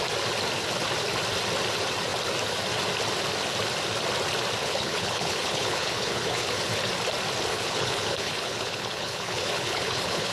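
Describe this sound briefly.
Partly frozen brook babbling over rocks between ice and snow: a steady rush of flowing water.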